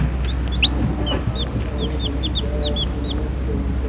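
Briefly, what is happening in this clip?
Domestic chicks peeping continuously in short, high cheeps, with a mother hen giving about four louder, lower clucks spread through the stretch.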